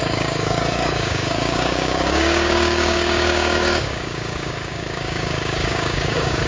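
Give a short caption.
Minibike engine running while riding.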